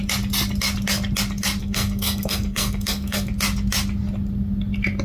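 Small pump-spray bottle of facial mist being spritzed rapidly, about four short sprays a second, for a little over four seconds before stopping.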